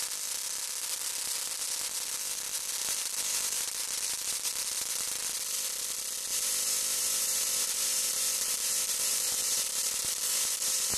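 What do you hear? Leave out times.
Small spark-gap Tesla coil powered by an oil burner ignition transformer, running with a steady harsh buzz and sizzle of its roughly 8 cm sparks.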